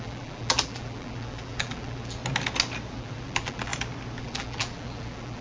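Typing on a computer keyboard: keystrokes in short irregular clusters of a few keys each, over a steady low hum.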